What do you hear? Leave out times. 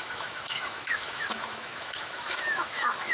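A person eating grilled duck, chewing and lip-smacking. Many short wet clicks come in quick, irregular succession, mixed with brief falling squeaks.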